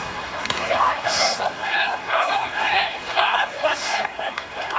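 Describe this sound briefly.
Several male voices shouting short, overlapping calls across a rugby field during a tackle and ruck.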